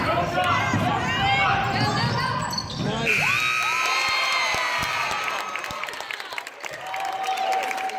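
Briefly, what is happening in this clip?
Basketball bouncing on a hardwood gym floor during play, with spectators' and players' voices echoing in the hall.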